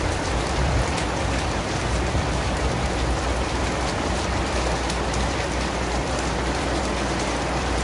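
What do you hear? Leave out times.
Heavy rain pouring steadily onto leaves and the building, an even, unbroken hiss of drops.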